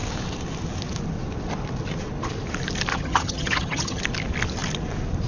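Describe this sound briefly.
Hands crumbling and squeezing dry clay chunks into muddy water.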